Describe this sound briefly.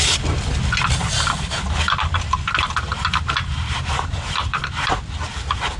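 Handheld red cordless power tool running against the engine block. It starts with scattered clicks and knocks of tool handling.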